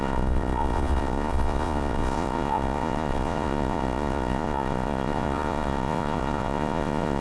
Otsego County Park, County Park Road, Gaylord, MN, USA - snow geese in flight
Recorded using a Zoom H1.